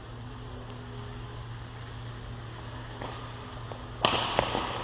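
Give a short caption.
Badminton rally over a steady low hum.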